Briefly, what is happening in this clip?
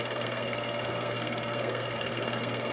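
8mm film projector running: a steady mechanical whirr and hum that does not change, with no other sound on the track.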